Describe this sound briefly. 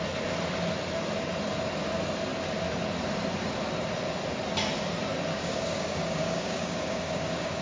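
CNC router machine running: a steady whine with a constant hum beneath it, and a few faint clicks.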